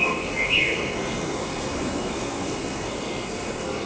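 A bird singing a few short, clear whistled notes in the first second, over a steady outdoor background hiss.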